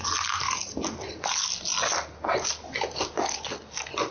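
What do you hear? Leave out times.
Close-miked chewing of a Korean meal of cockle bibimbap and kimchi: many short crunches and wet mouth clicks.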